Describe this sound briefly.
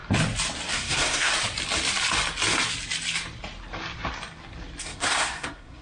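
Plastic and foam packaging rustling and crinkling as wrapped bicycle parts are handled and unwrapped.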